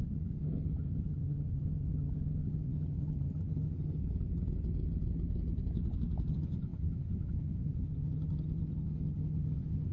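Loud, steady low rumble of hot rod engines running at low speed as a T-bucket roadster and a rat-rod pickup creep past.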